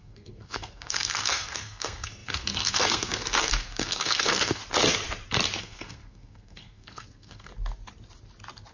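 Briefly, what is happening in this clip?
Soft rainbow slime being squeezed, pressed and pulled apart by hand, giving sticky crackling and tearing sounds that come in two busy spells with scattered quieter pops between.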